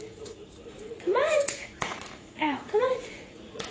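Two short high-pitched vocal calls, each rising then falling in pitch, about a second apart, with a couple of light clicks.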